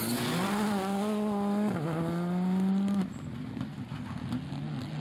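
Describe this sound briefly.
Rally car engines, a Škoda rally car among them, revving hard through corners: the pitch climbs and drops in quick steps as the driver accelerates, shifts gear and lifts off, over and over.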